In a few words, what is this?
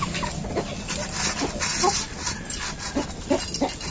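chicken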